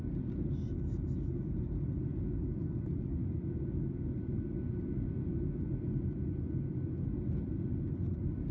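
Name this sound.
airplane cabin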